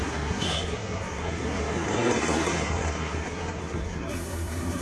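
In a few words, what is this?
road traffic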